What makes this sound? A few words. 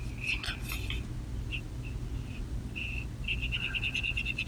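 ticking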